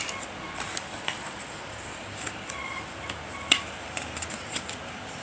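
Light handling noise: small scattered clicks and rustles of things being moved about, with one sharper click about three and a half seconds in, over a low steady room hum.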